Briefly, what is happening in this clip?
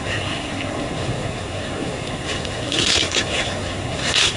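Kitchen knife chopping Chinese celery on a wooden chopping board.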